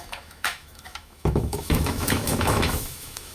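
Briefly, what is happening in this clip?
Clicks and knocks of a heavy diecast scale-model mining excavator being handled and turned over by hand.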